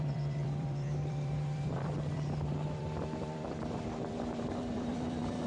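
Small motorboat's engine running steadily under way, with rushing water and wind on the microphone. The engine note changes about halfway through.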